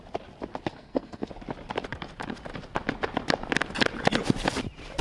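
Running footsteps of several people, quick irregular slaps, growing louder in the second half as the runners draw near.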